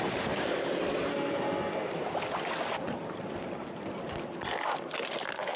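Wind and water rushing past a sailboat under way. About two and a half seconds in this gives way to a quieter stretch broken by a run of sharp knocks and rattles.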